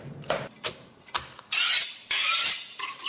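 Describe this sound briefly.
Food-prep sounds one after another: watermelon chunks knocking into a glass blender jar.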